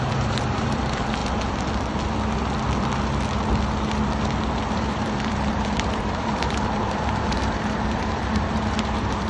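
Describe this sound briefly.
Grass fire burning with scattered faint crackles while a fire hose sprays it, heard as a steady rushing hiss over a low steady engine hum.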